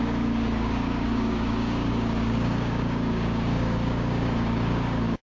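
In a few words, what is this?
snow blower engine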